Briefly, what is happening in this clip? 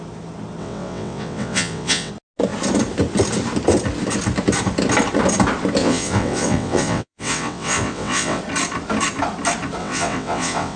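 Bolts on a garbage disposal's discharge-tube flange being tightened.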